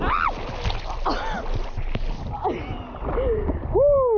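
Splashing in open water and a man's loud wordless shouts, each rising and falling in pitch, the loudest near the end: his reaction to the cold water.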